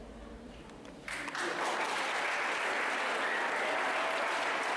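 An audience applauding, breaking out about a second in and holding steady.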